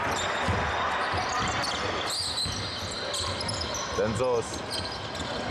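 Basketball being dribbled on a hardwood court: repeated low thuds of the ball bouncing as play moves upcourt, with a brief shout about four and a half seconds in.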